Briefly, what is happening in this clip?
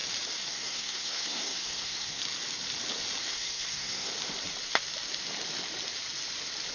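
Pork chops sizzling steadily in a frying pan on a portable gas stove, with a few sharp clicks.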